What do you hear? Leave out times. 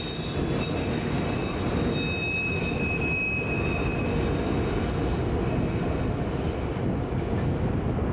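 Freight train of enclosed autorack cars rolling past at close range: a steady rumble of wheels on rail.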